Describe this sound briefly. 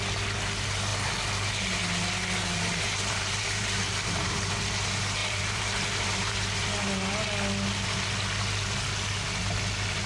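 Whole fish frying in hot oil in a pan.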